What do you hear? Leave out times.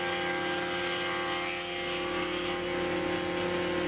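Workshop circular-saw machine running steadily.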